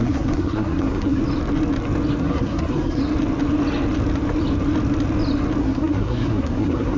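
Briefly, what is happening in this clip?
Steady ride-along noise of a bicycle rolling through city streets.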